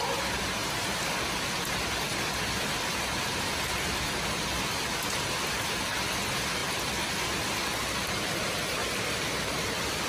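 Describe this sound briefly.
Heavy rain pouring down steadily, a dense even hiss.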